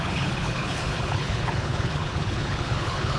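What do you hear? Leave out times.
Steady low rumble of a street-side kitchen, with a few sharp clinks of a metal ladle and crockery.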